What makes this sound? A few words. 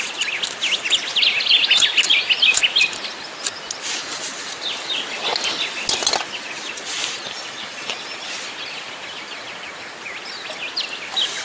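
birds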